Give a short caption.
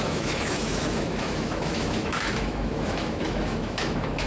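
Large sheet of adhesive vinyl film rustling and crinkling as it is lifted and handled over a wet plastic board, with a few brief louder rustles.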